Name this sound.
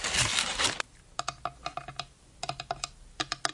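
fingernail tapping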